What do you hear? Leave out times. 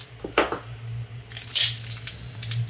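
Small plastic and metal accessory parts, a threaded iris and its cap, handled by hand: a few light clicks and taps with soft rustling, over a steady low hum.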